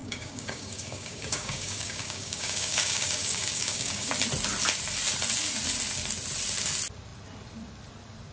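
Sliced garlic sizzling in hot oil in a nonstick wok as it is tipped in and stirred with a spatula, with light clicks of the spatula against the pan. The sizzle grows louder about two and a half seconds in and drops suddenly to a softer hiss about six and a half seconds in.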